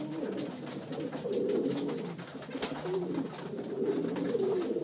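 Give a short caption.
Many stawak pigeons cooing at once in a small loft, an overlapping, continuous low warble, with a few brief bursts of wing flapping.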